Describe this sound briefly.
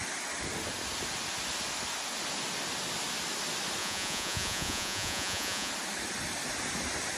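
A waterfall pouring over tiered rock ledges and rushing through rocky cascades into a pool: a steady, even rush of falling water, with wind buffeting the microphone at times.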